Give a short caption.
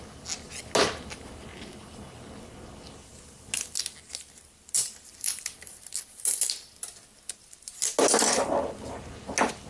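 Rustling, scraping and light clicking as a fiberglass fish rod and a wire are pulled up through a motorcycle's plastic fairing panels.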